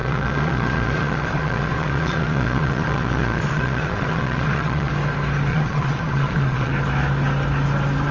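An engine running steadily, dropping a little in pitch about two-thirds of the way through and again near the end, while a team of Siberian huskies runs in harness pulling a dog sled.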